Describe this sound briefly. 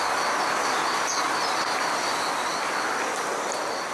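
Woodland ambience: a steady high insect drone over an even background hiss.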